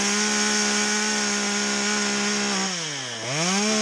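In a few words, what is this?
chainsaw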